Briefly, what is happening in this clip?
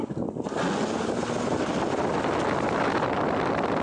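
A 1999 Jeep Cherokee's engine running at low revs while crawling along a dirt trail.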